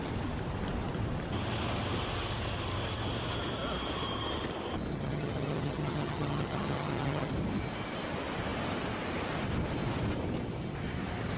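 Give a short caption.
Blizzard wind blowing hard against the microphone.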